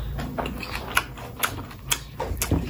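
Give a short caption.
Close-miked chewing of a mouthful of chicken biryani eaten by hand: a run of short wet mouth clicks and smacks.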